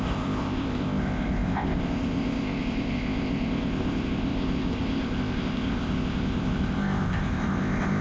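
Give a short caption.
Compact LS tractor's diesel engine running at a steady pace as it drags a box blade over dirt.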